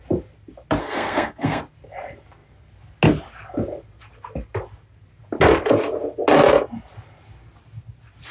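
A plastic weighing scale being handled and set down on the floor: an uneven series of knocks, thuds and rustles, the loudest a little past halfway.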